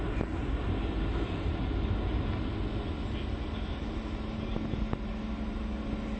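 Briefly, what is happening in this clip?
Large cruise ferry's engines running as a low, steady rumble with a steady hum over it as the ship manoeuvres slowly in to berth.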